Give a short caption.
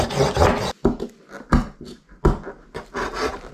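Serrated bread knife sawing and scraping at a crumbly toy excavation block on a wooden table, in quick back-and-forth strokes.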